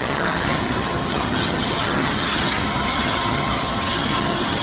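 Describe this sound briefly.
Industrial thermoforming machine running.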